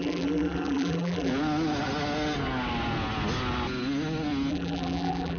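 Yamaha YZ250 two-stroke single-cylinder motocross engine running hard under the rider's throttle, recorded onboard. The pitch rises and falls as the rider opens and closes the throttle, dipping briefly twice.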